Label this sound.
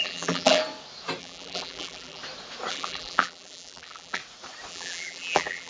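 clinks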